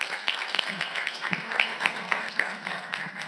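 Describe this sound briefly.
Audience applauding.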